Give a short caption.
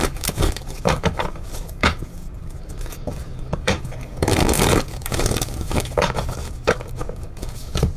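A deck of tarot cards shuffled by hand: a run of sharp card snaps.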